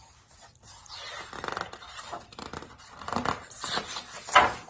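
Paper rustling and sliding as a page of a large hardcover picture book is turned by hand, with a sharper, louder flick of the page about four and a half seconds in.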